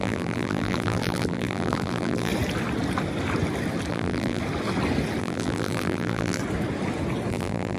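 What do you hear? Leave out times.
Kolyma River's open water rushing steadily past snow-covered banks, a constant even noise, with a few short crackles scattered through it.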